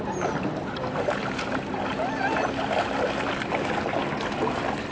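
Two large dogs, a German shepherd and a husky-type dog, wading in shallow pond water: irregular splashing and sloshing as they move their legs through it.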